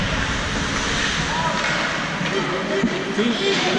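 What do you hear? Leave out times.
Ice hockey game sound in an indoor rink: spectators talking and calling out, over a steady noisy bed with scattered sharp clacks of sticks and puck.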